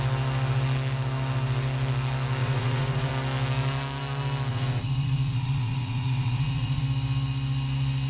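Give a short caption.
Electric motors and propellers of a Q800 multirotor, heard from the aircraft itself, running with a loud steady drone while it hovers.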